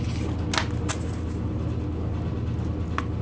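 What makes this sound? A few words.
hum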